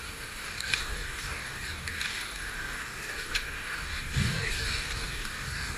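Kayak paddle strokes dipping into a slow river, the blades swishing and splashing softly in an uneven rhythm, with a few light knocks. A brief low thump comes about four and a half seconds in.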